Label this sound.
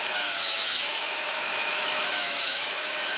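welder, angle grinder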